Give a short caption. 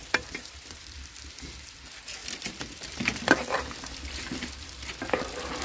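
Flat dough cakes frying in oil in a shallow metal pan, sizzling steadily, with a metal spatula scraping and clicking against the pan as they are turned.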